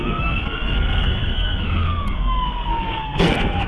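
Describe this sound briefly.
Police car siren on a wail setting, rising quickly and falling slowly in three cycles, over steady road and engine noise of the pursuing cruiser.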